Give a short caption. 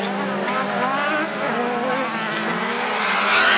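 A pack of superbuggy race cars racing on a dirt autocross track: several engines revving at once, their pitches rising and falling and overlapping.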